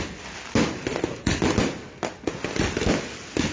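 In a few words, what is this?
fireworks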